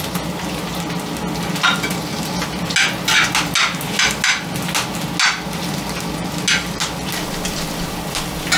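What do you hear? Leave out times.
Potatoes and chicken frying in a cast-iron skillet on a brick stove's iron hob.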